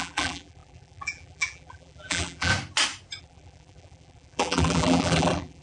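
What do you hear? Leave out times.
Hammer blows on a long steel punch set into a steering rack housing held in a bench vise: three sharp strikes, a couple of light taps, three more strikes.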